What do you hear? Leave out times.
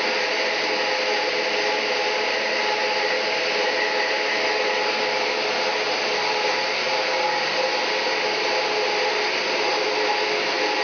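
Beeswax foundation sheet machine running steadily: an unbroken motor whine with several constant tones over a hiss.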